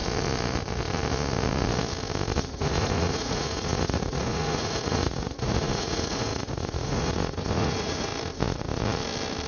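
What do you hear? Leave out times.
MIG welding arc running a steady bead.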